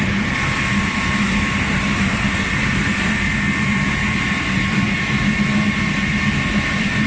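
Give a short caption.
Rice mill machinery running: a loud, steady mechanical din with a constant low drone and a thinner high whine over it.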